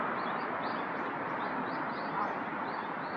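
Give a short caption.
Steady outdoor background hiss with a small bird calling.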